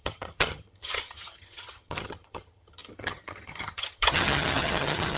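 Vacuum-sealed frozen chicken packs crinkling and knocking as they are rummaged out of a chest freezer. About four seconds in, a loud, close rustle takes over.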